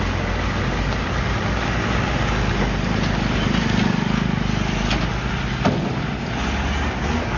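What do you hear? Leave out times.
Heavy diesel trucks passing slowly one after another over a wet, potholed road: engines running with a steady low hum that swells as each truck draws near, over constant tyre noise on the wet surface.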